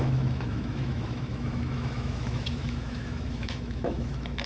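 A steady low hum, with a few faint light clicks as a nail is fitted into a small plastic nail-holding tool and set against the edge of a particleboard panel.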